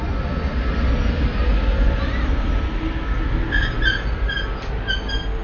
clervaux, train station
At the Clervaux train station at noon on a hot and windy summer day.
People waiting for the hourly arriving train. The train drives into the station, people enter, a whistle, the train leaves.
Clervaux, Bahnhof
Am Bahnhof von Clervaux um die Mittagszeit an einem heißen und windigen Sommertag. Menschen warten auf den stündlich eintreffenden Zug. Der Zug fährt in den Bahnhof ein, Menschen steigen ein, ein Pfeifen, der Zug fährt ab.
Clervaux, gare ferroviaire
Midi à la gare ferroviaire de Clervaux, un jour d’été chaud et venteux. Des personnes attendent le train qui arrive toutes les heures. Le train entre en gare, des passagers montent, le train repart.
Project - Klangraum Our - topographic field recordings, sound objects and social ambiences